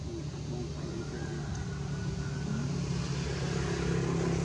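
A motor engine running steadily, growing louder as it draws nearer.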